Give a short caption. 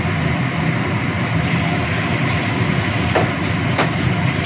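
Steady rumbling of a gas stove burner under a lidded saucepan of chicken simmering in spiced broth.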